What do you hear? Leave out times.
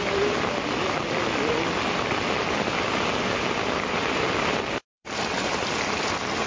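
Heavy rain falling steadily.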